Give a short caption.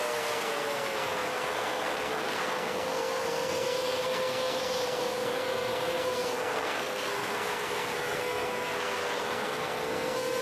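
A 7-inch FPV quadcopter's brushless motors and propellers whine in flight, heard from a camera mounted on the frame.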